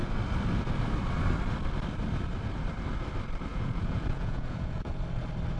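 Yamaha MT-03 motorcycle being ridden, heard from the rider's helmet: steady wind rumble with the engine running underneath, its low note holding steady in the second half.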